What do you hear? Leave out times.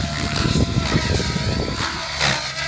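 Compass Chronos radio-controlled helicopter flying 3D aerobatics, its motor and rotor whine rising and falling in pitch again and again as it swoops and passes.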